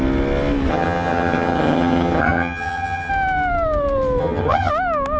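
KTM RC 200's single-cylinder engine pulling up through the revs, dropping briefly about half a second in as a gear changes, then climbing again. From about two and a half seconds in, a loud high tone of unknown source rides over the engine, falling slowly in pitch and wavering three times near the end.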